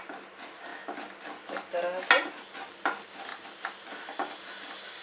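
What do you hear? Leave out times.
Wooden rolling pin pressing and tapping the edges of a hot sesame chikki slab on a steel plate, a string of light knocks and scrapes.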